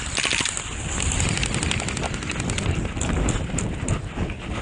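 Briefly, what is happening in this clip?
Airsoft guns firing on full-auto in rapid clattering bursts.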